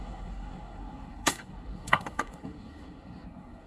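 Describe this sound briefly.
Steel axe head chopping into a wooden block.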